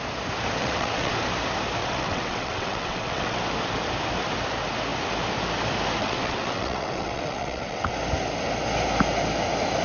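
Car driving through deep floodwater, the water washing and surging steadily around it as it pushes a bow wave, with wind on the microphone. A few short knocks near the end.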